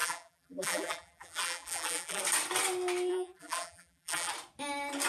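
Makeup brushes clattering as they are dropped and shuffled into a clear plastic organizer, the handles clacking against the plastic and each other in a run of quick knocks.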